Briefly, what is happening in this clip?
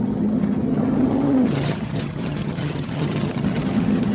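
Electric motor and propeller of a ParkZone T-28 model warbird in flight, heard from a wing-mounted camera. A steady whine changes pitch with the throttle under heavy wind rush on the microphone.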